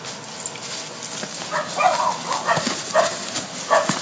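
A string of short pitched vocal sounds, several a second, starting about one and a half seconds in over faint background noise.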